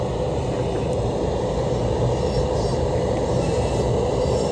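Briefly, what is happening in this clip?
A steady machine hum with a faint steady whine in it, even throughout with no grinding on metal.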